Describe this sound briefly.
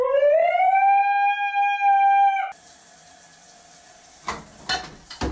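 A short falling cry.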